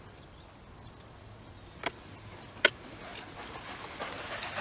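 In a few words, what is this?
footsteps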